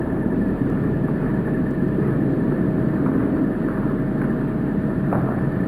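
Steady outdoor background noise: a low rumble with hiss and a faint constant hum, with no distinct events.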